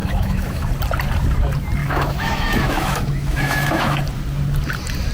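Steady low motor hum over a rumbling wash of wind and water noise, with a few short high tones about halfway through.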